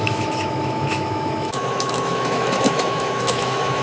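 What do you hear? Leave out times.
Wooden craft sticks being picked out of a tray and set down on a wooden tabletop: light scattered clicks and taps of wood on wood.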